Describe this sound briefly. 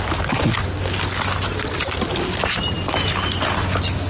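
Footsteps and shuffling on gravelly dirt, with irregular clicks and knocks from handling, over a faint steady low hum.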